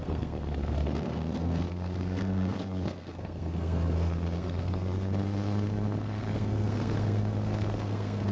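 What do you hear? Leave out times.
Electric motor and propeller of a ParkZone T-28 RC plane heard from on board.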